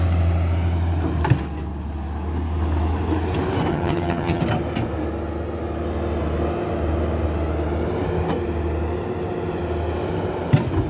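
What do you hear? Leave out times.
Huina 1550 RC toy excavator's electric motors and gearboxes whining as the boom, arm and bucket move through sand. The pitch shifts as different functions switch on and off, with a few sharp clicks along the way.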